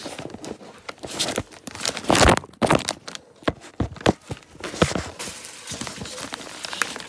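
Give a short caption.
Paper gift bag rustling and crinkling as a hand rummages inside it, with irregular sharp clicks and knocks among the rustle.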